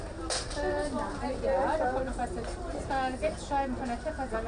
Aufschnitt und haben Sie Entenbrust? Markt Große Bergstraße. 31.10.2009 - Große Bergstraße/Möbelhaus Moorfleet
Imbiss zum Backhus/Markt Große Bergstraße